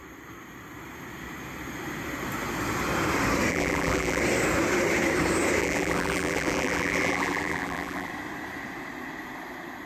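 Hull Trains Class 802 bi-mode train passing through a station at speed on its diesel engines. The rumble of wheels and engines swells to a peak about three and a half to six and a half seconds in, then fades as the train draws away.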